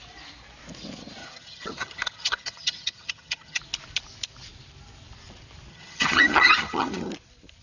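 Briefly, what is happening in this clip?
Puppies eating rice out of styrofoam food boxes.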